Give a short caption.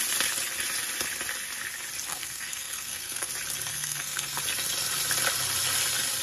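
Whole blackhead sea bream sizzling steadily as it pan-fries in hot oil, with scattered sharp pops of spattering oil.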